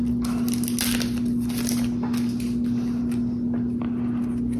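A Yu-Gi-Oh booster pack's foil wrapper being torn open and crinkled, with a few sharp crackles in the first couple of seconds, then softer rustling as the cards are slid out and handled. A steady low hum runs underneath.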